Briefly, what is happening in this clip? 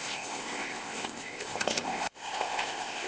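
Elephants wading and splashing through a shallow waterhole, with water sloshing around their legs, while small birds chirp in the surrounding bush.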